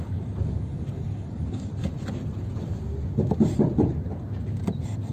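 Kitchen knife chopping tomato on a wooden cutting board: a run of quick knocks about three seconds in, and another near the end.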